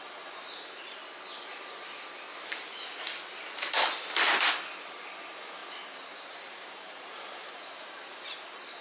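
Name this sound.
room tone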